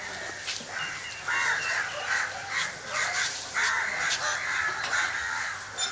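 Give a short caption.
Crows cawing over and over, many short calls following one another with brief gaps, faint.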